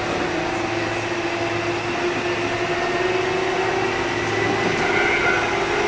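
Running sound heard inside a Kintetsu 8000-series electric train carriage: a steady rumble and hum with a thin traction-motor and gear whine that slowly rises in pitch as the train picks up speed.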